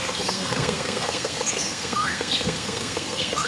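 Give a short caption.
Outdoor wildlife ambience: many short, high, falling chirps scattered throughout over a steady hiss.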